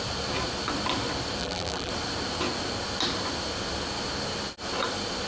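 An open-end wrench clicking against a brass 1/4-inch barbed fitting as it is turned and repositioned, threading the fitting's tapered pipe thread into a hole drilled in PVC drain pipe. About six light, sharp clicks come at uneven intervals over a steady faint hiss.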